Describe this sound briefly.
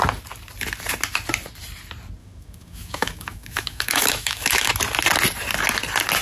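Soap bar wrappers being torn open and crinkled by hand in several spells of crackling.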